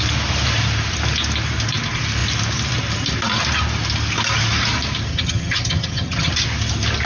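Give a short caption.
Hot oil sizzling and crackling in a large wok during deep-frying.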